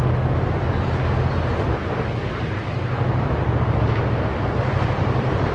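Steady outdoor ambience: a constant low rumble with a rushing hiss above it, no single event standing out.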